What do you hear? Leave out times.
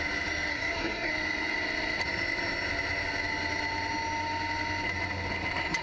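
Racing car engine under full throttle heard from inside the cockpit, pulling hard and rising in pitch through the gears with upshifts as the car accelerates, a steady high whine over it.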